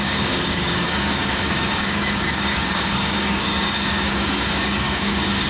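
Two electric stand fans running: a steady whir of blowing air with a low motor hum.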